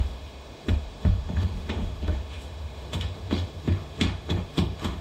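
Small whisk beating oat pancake batter in a plastic bowl, each stroke ticking against the bowl about two or three times a second, quicker and louder in the second half.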